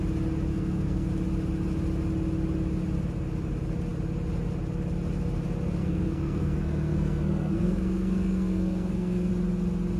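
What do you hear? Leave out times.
Old Chevy C10 pickup cruising at highway speed, heard from inside the cab: a steady engine drone over road and wind noise.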